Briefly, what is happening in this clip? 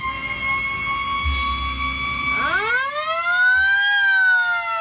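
A siren wailing: a long held tone that rises slowly.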